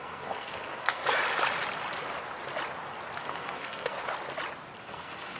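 Lake water lapping at the shore: a soft, steady wash broken by small, irregular splashes.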